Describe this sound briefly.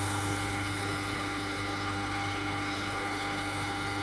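The small battery-powered motor of a Casdon Dyson DC05 toy vacuum cleaner starts up and runs steadily with a buzzing whine as the hose end sucks up a pile of polystyrene balls.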